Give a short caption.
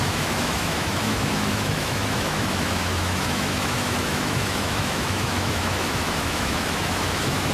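Fountain water jets splashing and falling: a steady, dense rush of spray.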